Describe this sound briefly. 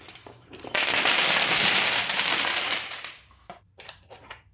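Wooden domino blocks rattling in their tub in two bursts.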